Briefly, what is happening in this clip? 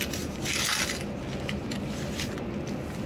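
Clear plastic sleeves rustling and crinkling as a stack of them is handled and leafed through, in a few short bursts.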